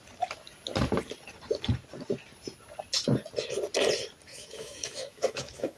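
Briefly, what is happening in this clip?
Eating boiled crawfish: irregular wet chewing and sucking, with short sharp cracks and clicks of the shells being broken and peeled by hand.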